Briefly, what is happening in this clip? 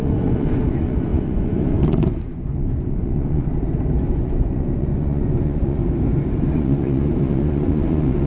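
Steady cabin noise inside a Boeing 737: jet engine and airflow noise heard from inside the passenger cabin.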